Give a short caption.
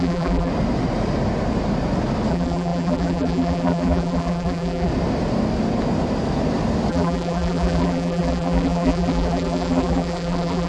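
The engines of the Sado Kisen car ferry Tokiwa Maru running with a steady low drone as the ship unberths and pulls away from the pier.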